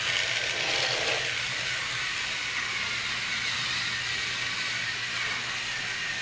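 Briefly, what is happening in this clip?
Battery-powered TrackMaster toy train running on plastic track: a steady whirr of its small motor and gears.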